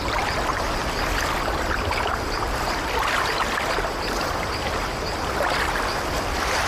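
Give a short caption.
Sea waves breaking and washing through foam, a steady rush of water with frequent short splashes.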